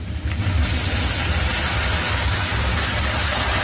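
Vegetables frying in hot oil in a steel wok, sizzling more strongly as soy sauce is poured in: the sizzle rises over about the first second and then holds steady.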